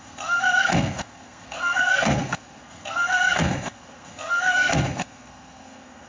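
Lid of a plastic wheeled recycling cart slammed shut five times, about a second and a third apart, each of the last four slams led by a short high squeal.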